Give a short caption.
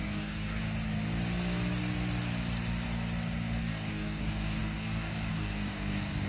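ATV engine revving hard under load as it churns through deep mud, its tyres spinning and throwing mud.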